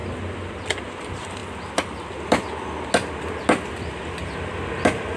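Hatchet chopping into a tree branch: about six separate blows, several of them roughly half a second apart, the loudest near the middle.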